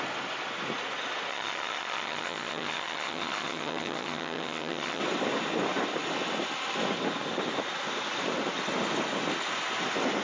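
A line of heavy diesel tow trucks creeping past in procession, their engines running under a steady rushing noise with uneven fluttering.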